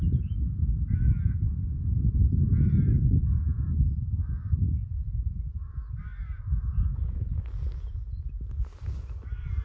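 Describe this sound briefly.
Wind buffeting the microphone.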